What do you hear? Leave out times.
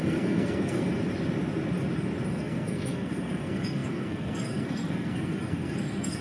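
Strong gusty wind blowing over the microphone and through the trees.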